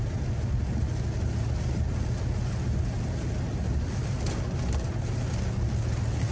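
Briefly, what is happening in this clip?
Car driving along a road.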